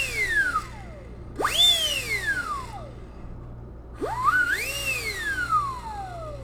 Sound effects > Objects / House appliances
A whoopee whistle sweep.